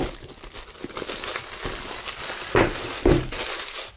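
Plastic shrink-wrap crinkling as it is handled and pulled off a cardboard product box. This is followed by two sharp knocks about half a second apart as the box is handled on the table.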